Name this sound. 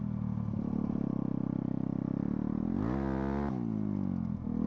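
motorcycle engine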